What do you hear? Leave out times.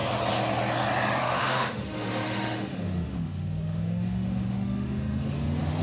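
Jeep Grand Cherokee ZJ's 5.2-litre V8 held at revs while stuck in deep snow.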